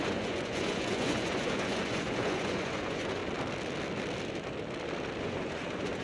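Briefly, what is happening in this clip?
Dual-sport motorcycle riding on a gravel road, heard from a camera mounted on the bike.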